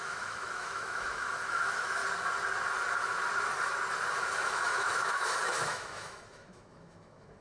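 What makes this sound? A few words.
roll cage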